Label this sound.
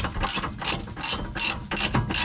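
ratchet wrench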